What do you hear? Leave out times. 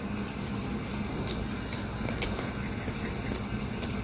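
Italian greyhound gnawing on a bully stick held in a hand: faint, irregular clicks and squelches of teeth and jaws working the chew.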